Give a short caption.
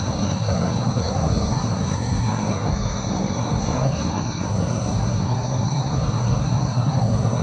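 Night-time insects trilling steadily on two high pitches over a low steady hum.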